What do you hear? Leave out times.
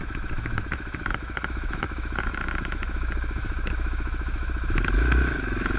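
Dirt bike engine running steadily.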